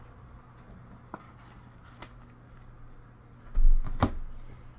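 Trading cards and a clear plastic card holder being handled and set down on a table. A few light clicks, then a thump and a sharp click about four seconds in, over a faint steady hum.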